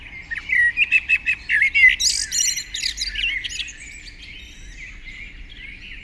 04:00 Brno, Lužánky - early spring morning, park ambience
(remote microphone: AOM5024HDR | RasPi2 /w IQAudio Codec+)